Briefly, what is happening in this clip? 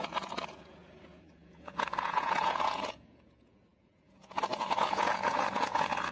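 Pistachio shells cracking and crunching under a car tyre, in a run of short bursts of crackling that start and stop abruptly.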